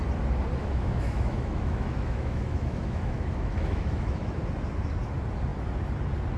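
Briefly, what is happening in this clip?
Steady road traffic noise from cars and buses on a busy city street, a continuous deep rumble.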